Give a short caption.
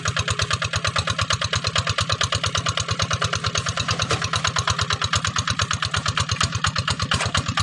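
Kubota RD 85 single-cylinder diesel engine of a Quick G1000 Boxer hand tractor running steadily under load as it pulls a moldboard plough through dry soil, with a fast, even chug.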